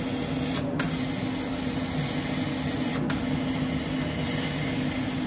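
CO2 laser cutter at work on plywood: a steady hiss from the air-assist nozzle over a low machine hum. The hiss drops out briefly and comes back with a click, about half a second in and again about three seconds in.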